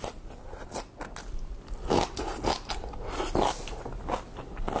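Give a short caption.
Close-miked eating: crisp lettuce leaves crunching and being chewed in quick, irregular bites, with mouthfuls of instant noodles in between.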